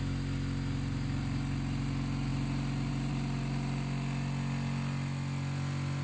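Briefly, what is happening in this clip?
MIC-VP420 vertical powder packing machine running: a steady, loud motor hum from the machine as it stirs powder in its hopper.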